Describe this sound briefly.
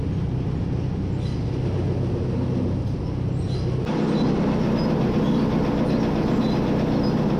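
Farm harvest machinery running steadily: an engine hum with a continual clatter and rattle of working parts, its sound shifting abruptly several times.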